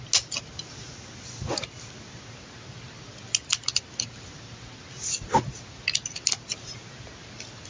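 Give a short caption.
Plastic Lego bricks clicking and clattering as a small Lego truck is handled: scattered sharp clicks in a few quick clusters.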